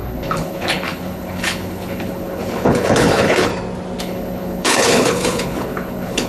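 Metal baking trays clattering and scraping against the oven's wire racks as they are handled and pulled out, with one sharp clank near five seconds in the loudest, over a steady low hum.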